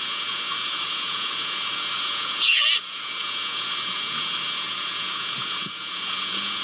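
Great horned owl giving one short, harsh screech about three seconds in, over a steady background hiss.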